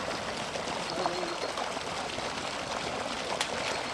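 Steady rush of running water, with a couple of faint clicks near the end.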